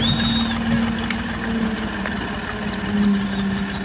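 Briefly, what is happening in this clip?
Diesel farm tractor engine running at low revs while it pulls a heavily loaded trolley slowly up a bank. Its steady hum rises and falls a little with the throttle.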